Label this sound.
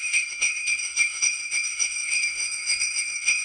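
sleigh bells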